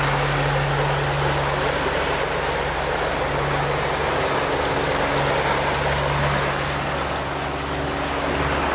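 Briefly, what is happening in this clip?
Sea water rushing and splashing in the wake behind the stern of a 50-foot sailing catamaran under way, with a low steady hum underneath that swells and fades.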